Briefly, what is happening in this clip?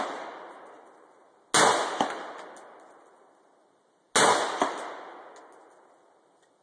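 Colt AR-15 heavy-barrel rifle fired shot by shot.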